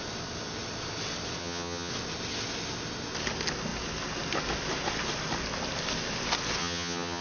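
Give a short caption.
Steady machine hum and hiss.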